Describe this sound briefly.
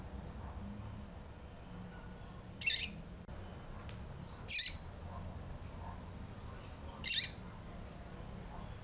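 A female double-collared seedeater (coleiro) calling.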